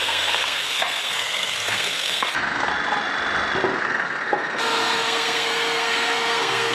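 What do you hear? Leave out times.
Knocks and clatter of plywood panels being handled.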